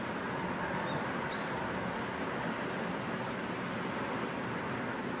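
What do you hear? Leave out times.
Steady rushing noise of the Tokai Kisen jetfoil 'Seven Island Niji' and its gas-turbine engines as the boat pulls away from the pier.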